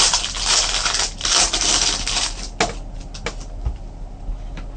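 Foil wrapper of a trading card pack being torn open and crinkled, in a run of rustly bursts over the first three seconds. After that come a few faint clicks as the cards from the pack are handled.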